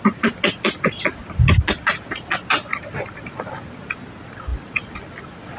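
Baby macaques sucking at milk bottles: quick, irregular wet clicks and smacks from the nipples, thick in the first three seconds and then sparser.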